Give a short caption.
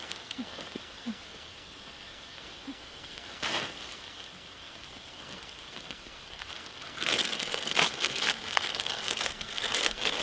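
Plastic crisp bag crinkling as it is handled and pulled open.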